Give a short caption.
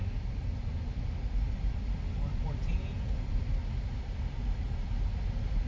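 Steady low rumble of road, tyre and engine noise inside a 2019 Ford Ranger pickup's cab while it is driven at about 60 km/h.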